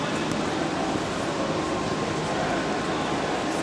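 Steady background din of a large indoor hall: many distant voices blurred together with a continuous hum, without clear words or sharp knocks.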